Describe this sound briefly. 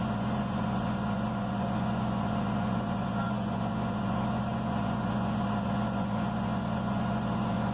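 Kubota BX23S sub-compact tractor's three-cylinder diesel engine running steadily while driving the backhoe hydraulics.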